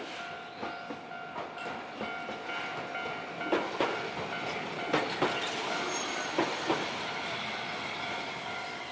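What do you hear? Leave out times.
A Japanese level-crossing alarm rings in a steady repeating pattern while a green two-car Tokyu Setagaya Line tram rolls through the crossing.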